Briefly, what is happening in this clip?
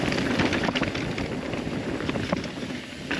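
Wind rushing over the camera microphone and tyres rolling on a dirt trail as a 2021 Rocky Mountain Altitude mountain bike descends at speed. Irregular knocks and rattles come through as the bike hits bumps.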